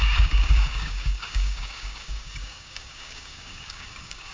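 Wind buffeting a GoPro's microphone during a ski descent, over the hiss and scrape of skis on packed snow. The low buffeting is heavy for the first two or so seconds, then eases.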